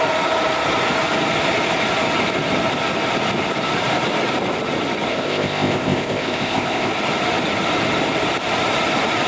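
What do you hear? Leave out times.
SAFO DZTA 63 double-disc sander starting up.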